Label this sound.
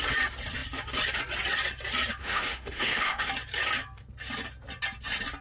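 scraping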